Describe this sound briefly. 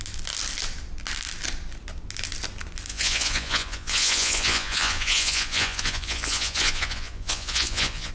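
Dried clay discs being cracked and crushed by hand: a dense run of sharp crackles and crunches as the hardened clay breaks apart.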